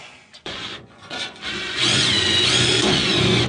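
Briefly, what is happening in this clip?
Cordless drill driving screws into a wooden floor joist to fasten a metal hanger strap, in three short runs.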